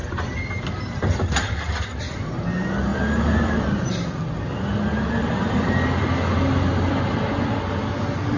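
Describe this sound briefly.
Front-loader garbage truck's diesel engine revving up and down in repeated surges as the hydraulic arm lifts a trash cart over the cab and dumps it.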